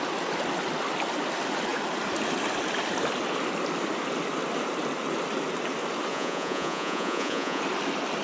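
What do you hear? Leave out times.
Steady rushing of flowing river water, an even, unbroken noise.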